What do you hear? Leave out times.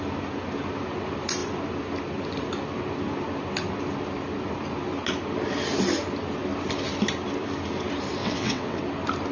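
Close-up eating sounds: sharp wet mouth clicks and smacks while chewing, with a few longer crunchy bursts of crisp papad being bitten, and fingers working rice on a steel plate, over a steady low room hum.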